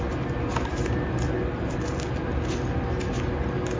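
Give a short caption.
Blue painter's tape and a paper pouch crackling and rustling as they are pressed and smoothed against a chicken's feathers by hand: many small irregular clicks over a low steady hum.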